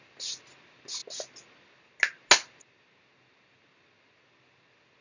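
Short swishes of a kabuki brush sweeping powder across skin, three quick strokes. They are followed by two sharp clicks a little after two seconds in, then near silence.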